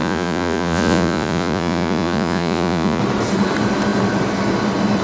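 Steady engine drone and tyre-and-road noise inside a moving vehicle's cab, with a constant low hum.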